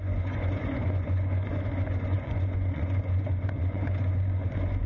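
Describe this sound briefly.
Loud, steady rumble from a GoPro Hero 2 on a bicycle's seat post while riding on a wet road: vibration from the tyres and frame carried into the camera.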